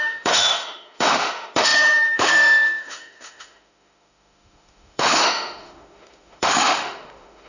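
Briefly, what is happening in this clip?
A shot-timer beep.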